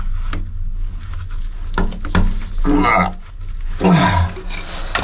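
A few clicks and knocks, then two short strained grunts about three and four seconds in, as a stiff inspection cover on a sewer backflow valve is worked open. A steady low hum runs underneath.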